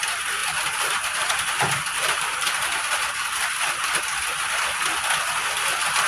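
Steady rain pattering on the greenhouse, an even hiss made of many fine drops.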